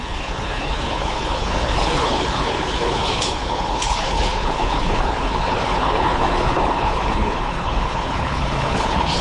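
Steady rumble and hiss of a moving vehicle, with a few faint clicks.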